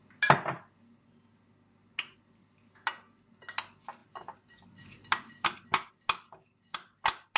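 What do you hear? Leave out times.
Metal spoon knocking and clinking against a ceramic bowl while stirring a wet rice stuffing.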